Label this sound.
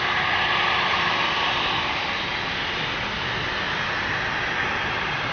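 jet engine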